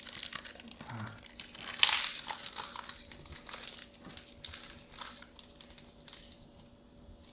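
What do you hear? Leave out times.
Plastic Pokémon card booster-pack wrappers crinkling and tearing open in short irregular bursts.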